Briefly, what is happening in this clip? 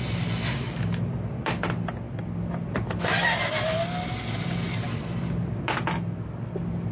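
Ryobi cordless driver running in several short bursts to back screws out of a two-stroke trimmer's engine housing, each burst a whine that rises as the motor spins up.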